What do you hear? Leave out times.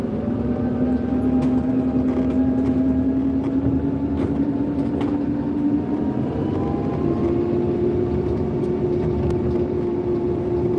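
Forklift engine running as it is driven.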